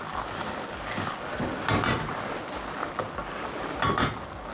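Thickened tomato sauce sizzling in a frying pan on a gas burner while a silicone spatula stirs it, scraping and knocking against the pan about two seconds in and again near the end.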